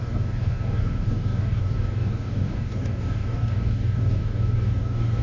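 Steady low drone of a vehicle's engine heard from inside the cabin, with a thin steady high whine over it.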